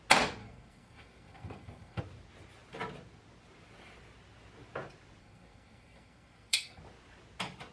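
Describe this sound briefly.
Knocks and clunks from a furnace cabinet being handled as someone reaches into its filter compartment. The knocks come irregularly.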